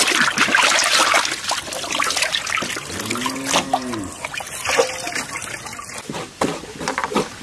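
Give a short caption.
Water splashing, sloshing and trickling in a large metal basin as goat intestines are rinsed by hand, lifted out dripping and squeezed.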